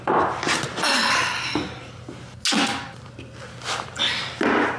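Duct tape being pulled off the roll in several loud ripping strips, one longer pull about a second in, as it is wrapped around a boot.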